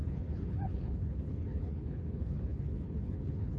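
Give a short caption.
Airliner cabin noise aboard an Airbus A319 in flight: a loud, steady low rumble of engines and airflow.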